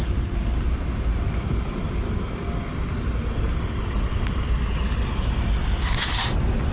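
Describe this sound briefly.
Wind buffeting the microphone, a steady low rumble.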